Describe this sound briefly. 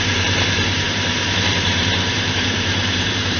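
Sportfishing boat running at speed: a steady low drone from its engines under a rush of wind and churning wake.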